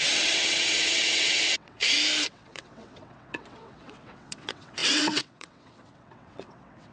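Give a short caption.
Ryobi cordless drill running in separate bursts as it drives screws into a wooden bar.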